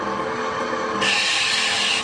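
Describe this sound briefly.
A hand-held turning tool scraping and cutting into a spinning block of wood on a wood lathe, with the lathe running.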